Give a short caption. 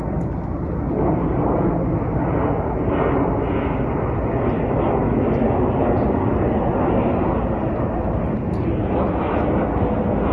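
Twin-engine jet airliner flying high overhead.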